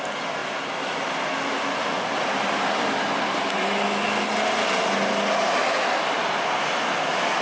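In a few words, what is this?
motorcade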